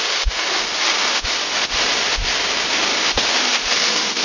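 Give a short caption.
Steady hiss of rain.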